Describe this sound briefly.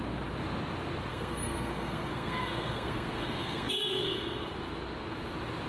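Steady low rumble of background road traffic.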